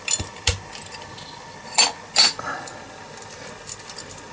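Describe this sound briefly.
Small diecast metal and plastic parts of a toy car clicking and clinking in the hands as the car is taken apart: the body, baseplate and tinted plastic window piece knock against each other.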